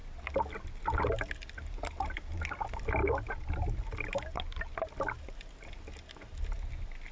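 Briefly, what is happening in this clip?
Underwater water noise at a camera mounted on a wooden speargun: water sloshing and gurgling against the housing in irregular surges, with scattered sharp clicks and knocks.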